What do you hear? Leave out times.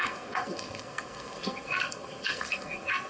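Birds chirping: about ten short, irregularly spaced chirps over a faint steady background.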